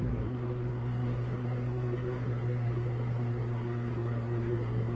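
Diamond DA40's engine and propeller running steadily in cruise flight, heard inside the cockpit as an even, unchanging drone.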